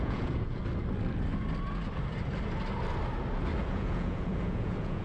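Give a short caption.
Roller coaster ride recorded on board.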